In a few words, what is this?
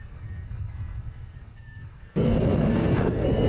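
variometer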